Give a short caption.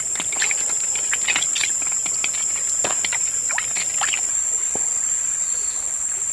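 Freshwater snails being washed by hand in a bowl of water: irregular splashes and sloshing over a steady high-pitched insect drone.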